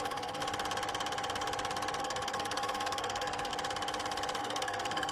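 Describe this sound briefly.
8mm cine projector running: a steady, even mechanical hum of several fixed pitches.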